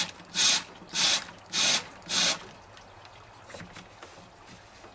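Five short blasts of compressed air from an air-hose blow gun, about one every half second, forced through a 2001 GMC truck's heater core to flush out clogged coolant and debris.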